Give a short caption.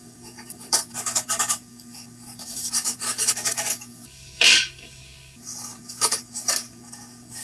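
Mechanical pencil scratching short marking strokes on a laminated Douglas fir board, in several quick bursts.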